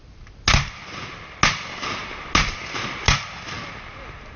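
Four shotgun shots fired at ducks, a little under a second apart, each trailing off in an echo.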